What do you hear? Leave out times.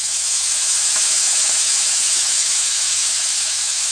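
Chicken skin frying in a nonstick pan.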